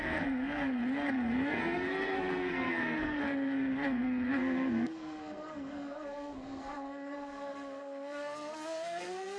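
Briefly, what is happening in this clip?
BMW S1000RR inline-four motorcycle engine in a Fiat 500 hillclimb prototype, heard from inside the cockpit. It revs very high, its note climbing and falling as it shifts through the gears and slows for bends.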